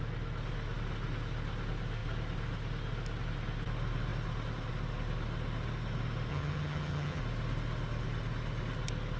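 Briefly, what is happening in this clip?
Fire engine's diesel engine idling with a steady low rumble.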